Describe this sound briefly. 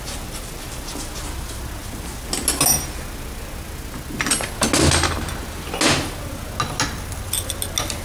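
Scattered sharp metal clinks and knocks from handling a suspension strut assembly with its coil spring and strut top mount.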